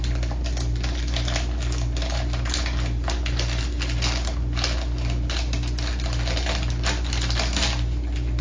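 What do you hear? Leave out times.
Light scattered clicks and rustles of small craft-kit pieces being handled and fitted together, over a steady low hum.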